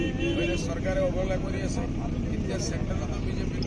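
A man's voice speaking to a gathered crowd, over a steady low background rumble.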